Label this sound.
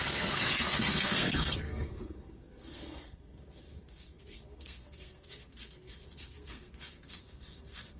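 razor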